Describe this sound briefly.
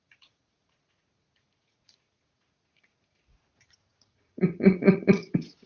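Coins clinking and clattering on a bathroom vanity countertop as an African grey parrot handles them.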